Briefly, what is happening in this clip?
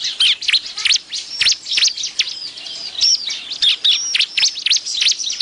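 Bar-winged prinia (ciblek) calls.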